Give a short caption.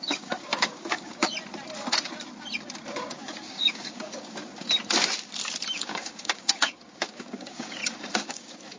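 Sharp cracks, knocks and metallic clanks of a wrecked car body being crushed and broken apart, over the steady running of a tracked armoured vehicle's engine.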